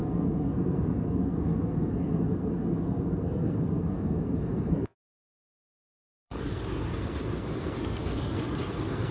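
Steady low roar of a vehicle in motion, cut off abruptly about five seconds in by a second and a half of dead silence, then resuming with more hiss.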